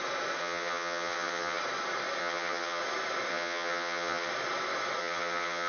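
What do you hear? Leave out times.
Craft embossing heat gun running steadily, blowing hot air to melt embossing powder on a chipboard letter.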